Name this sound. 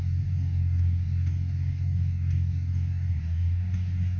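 tractor engine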